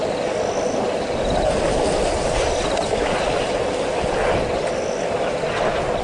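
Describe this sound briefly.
Steady outdoor waterhole ambience: a constant low hiss with a few short, high chirps scattered through it. No distinct elephant call or splash stands out.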